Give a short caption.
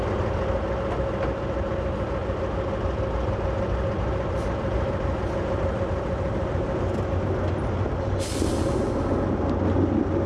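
Diesel engine of an 8x8 off-road trial truck running under load as it crawls slowly over rocks.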